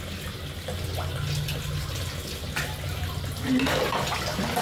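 Water running steadily from a tap into a sink as dishes are rinsed by hand, with a few sharp knocks of bowls being handled near the end.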